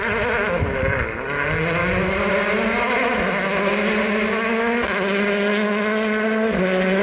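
Hyundai i20 World Rally Car's turbocharged four-cylinder engine at full rally pace: its pitch falls as it passes, then it keeps running hard as it goes away along the forest stage, with a jump in pitch about five seconds in and a drop about a second and a half later as the driver works the gears.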